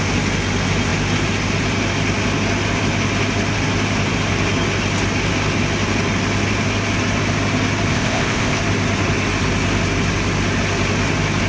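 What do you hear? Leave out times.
Mahindra Yuvo Tech+ 575 DI tractor's diesel engine running steadily at the modest rpm used for threshing, driving a thresher.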